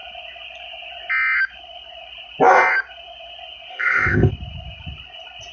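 NOAA Weather Radio SAME data tones from a Cobra CXY900 handheld radio's speaker: three short buzzing bursts about one and a half seconds apart, the end-of-message code that closes the weekly test. A dog barks once, loudly, over the middle burst, and a short low rumble follows the last one.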